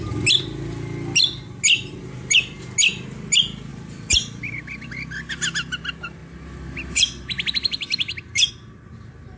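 A caged kecial kombo songbird singing: a run of sharp, loud notes about two a second, then a softer quick chattering phrase, then a fast trill ending in one more loud note.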